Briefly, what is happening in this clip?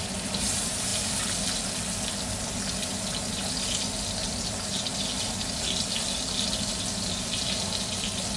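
Beef steak sizzling steadily as it fries in foaming fat in a cast-iron skillet.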